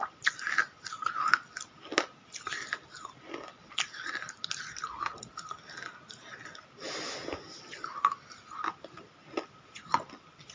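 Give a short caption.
Close-miked chewing of brittle baked clay (broken white slate pencils and roasted multani mitti).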